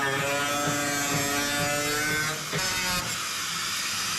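Angle grinder cutting into a car hood: a steady high motor whine, which about three seconds in gives way to a loud hiss.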